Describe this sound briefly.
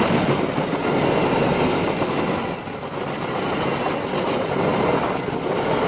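Diesel-electric locomotive hauling a passenger train passes close by.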